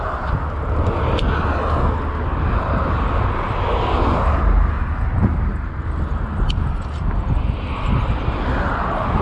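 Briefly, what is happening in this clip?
Wind rumble on the microphone of a camera riding on a moving bicycle, with vehicle traffic noise swelling and fading as it passes.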